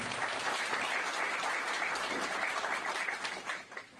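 Small audience applauding with hand claps, dying away near the end.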